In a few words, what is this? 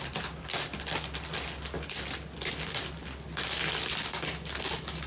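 plastic bags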